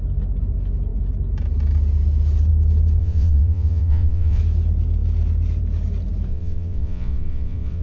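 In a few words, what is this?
vehicle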